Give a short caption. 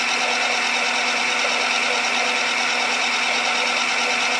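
Governor test rig running steadily, driving a Woodward EG3P electro-hydraulic actuator at about 550 rpm: an even machine hum with a steady whine.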